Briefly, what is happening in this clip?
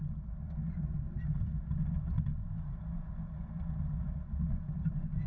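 Steady low rumble of a garden-railway train rolling along its track, heard from a camera riding on the car behind the locomotive, with a few light clicks from the wheels and track.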